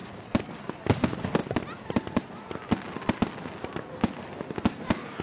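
Aerial fireworks bursting: a rapid, irregular string of sharp bangs and cracks, about four or five a second, some much louder than others.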